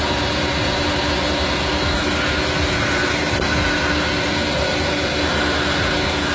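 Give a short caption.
Steady mechanical hum of a fuel dispenser's pump running.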